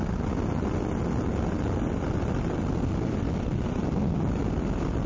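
Steady rush of wind and engine and road noise from a Ducati Multistrada motorcycle cruising at motorway speed.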